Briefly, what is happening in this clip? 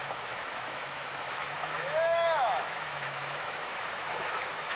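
A Jeep's engine drones low as it crawls a rocky dirt trail, heard from a hood-mounted camera, with scattered knocks and rattles.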